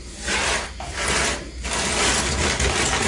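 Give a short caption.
Cardboard Ravensburger jigsaw puzzle pieces being scooped up by hand and dropped into their box, clattering in irregular bursts.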